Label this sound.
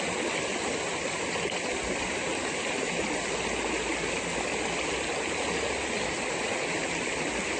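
stream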